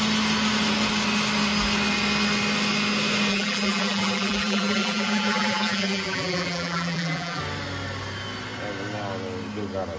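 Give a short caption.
Breville centrifugal juicer's motor running while celery and greens are fed through it.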